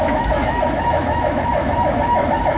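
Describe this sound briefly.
Motorcade siren sounding a fast yelp.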